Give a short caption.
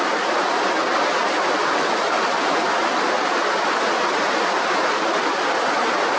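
Mountain river flowing: a steady, unbroken rush of running water.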